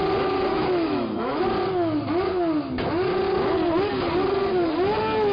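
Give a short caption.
Sport motorcycle engine revving hard again and again during a smoky burnout.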